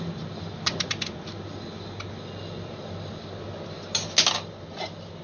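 Short clicks and knocks of a knife and small green aubergines being handled against a ceramic bowl, in two brief clusters, about half a second in and, louder, near four and a half seconds in, over a steady low hum.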